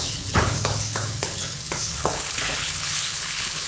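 Chopped onions frying in hot oil in a wok: a steady sizzle, with a wooden spatula scraping and knocking against the pan about six times, mostly in the first half.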